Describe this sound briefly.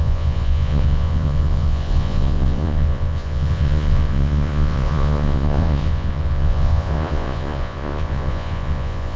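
Steady low rumble of wind buffeting the microphone while riding a bicycle downhill.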